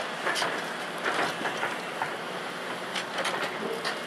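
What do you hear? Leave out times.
Volvo EC700B LC crawler excavator running with a steady diesel hum while its bucket works in broken limestone, with irregular clanks and the clatter of rock throughout.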